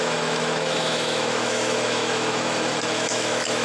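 Steady low electrical hum, with a few faint light ticks near the end as a screwdriver works the small side-plate screws of a Ryobi spinning reel.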